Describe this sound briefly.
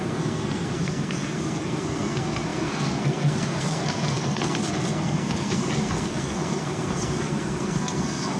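Ride-on miniature railway train running along its track, heard from the train itself: a steady rumble of wheels on rails with a few sharp clicks.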